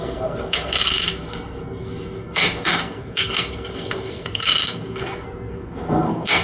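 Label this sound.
torque wrench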